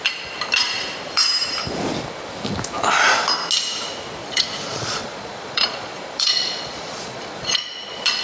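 Steel wrench working the overarm clamp nuts on a Kearney & Trecker 3H horizontal milling machine, clamping the overarm supports tight. It makes a string of irregular sharp metallic clinks, each with a short high ring.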